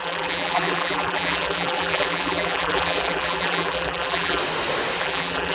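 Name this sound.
pouring water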